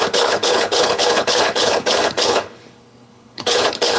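Keys typed on an AN/UGC-74B teletype terminal, each character printed at once by its dot-matrix print head: a quick run of short clattering strokes at about five a second, stopping for about a second near the three-second mark, then starting again. The printer is echoing the keyboard without fault, its carriage motor working again.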